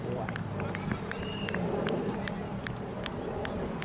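Outdoor ambience: a steady low hum under faint distant voices, with many short, sharp high ticks scattered throughout.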